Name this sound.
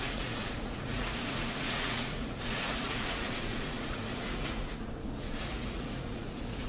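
plastic bag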